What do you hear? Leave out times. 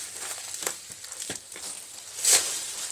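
Bubble wrap and plastic packaging film crinkling and rustling in irregular bursts as they are pulled off and handled.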